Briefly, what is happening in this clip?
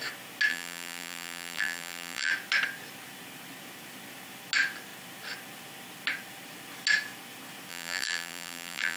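Wooden rings of a stacking toy clicking and knocking against each other and the wooden post as a baby handles them: about fifteen short, sharp clicks at irregular intervals.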